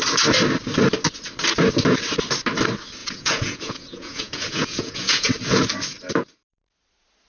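Handling noise from a coil of black rubber rubbing strake being worked on a wooden workbench: irregular scrapes, rustles and light knocks, which cut off abruptly about six seconds in.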